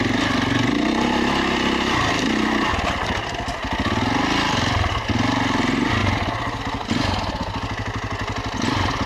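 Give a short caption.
Beta RR 525 enduro motorcycle's single-cylinder four-stroke engine, heard from a camera mounted on the bike, its revs rising and falling again and again as the throttle is opened and closed.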